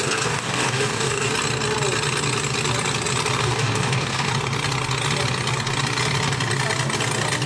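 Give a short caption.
Inboard engine of a classic wooden motorboat running steadily at idle speed.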